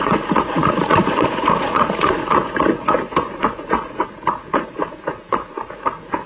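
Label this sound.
hoofbeats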